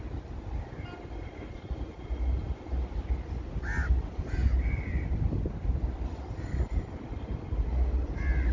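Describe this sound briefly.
Crows cawing.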